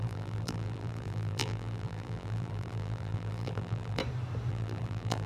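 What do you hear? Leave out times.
Prawns simmering and sizzling in liquid in a stainless steel pan while a spatula stirs them, with a few sharp taps of the spatula against the pan, over a steady low hum.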